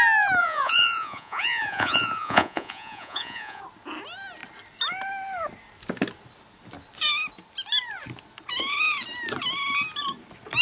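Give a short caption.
Kittens meowing.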